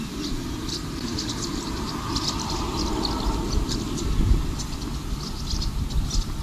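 Small birds chirping at dawn, many short high calls in an irregular stream, over a steady low rumble.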